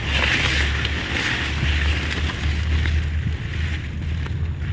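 Leaves and stems rustling as someone pushes through dense brush, over a steady low rumble of wind and handling on the microphone; the rustling is strongest in the first couple of seconds.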